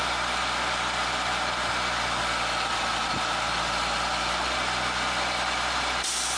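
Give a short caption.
2004 Chevrolet C7500 truck's engine idling steadily.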